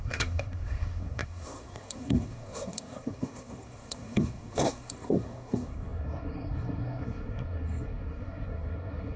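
A handful of sharp clicks and knocks from the Nissan Micra K12's clutch pedal being pressed and let back up while the clutch is bled, over a faint hiss. A few faint bird chirps near the end.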